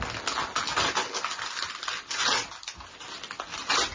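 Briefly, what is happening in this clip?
Wrapping paper being torn and crumpled by hand as a small gift is unwrapped: irregular crackling and rustling that comes and goes in short runs.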